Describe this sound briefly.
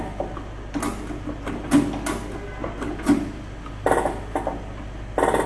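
Manual dog tag embossing machine: its character dial clicking from letter to letter as it is turned, with a few heavier clunks as the lever is pulled to stamp characters into the metal tag.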